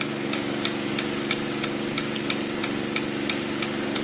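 Water pump engine running steadily at full throttle, feeding the irrigator, with a light tick repeating about three times a second.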